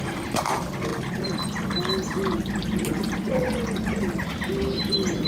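A light click about half a second in as a plastic Easter egg is pulled open, over a quiet garden background with faint low bird calls.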